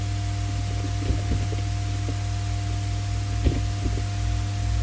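Steady low electrical hum with background hiss on the recording, with a few soft clicks, the clearest about three and a half seconds in.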